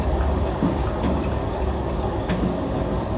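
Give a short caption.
Kitchen handling sounds: a few light clicks and knocks of cookware and utensils over a steady low rumble.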